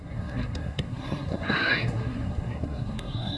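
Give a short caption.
Outdoor sideline sound at a youth girls' soccer match.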